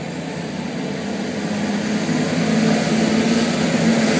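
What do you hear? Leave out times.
Container truck hauling a shipping container.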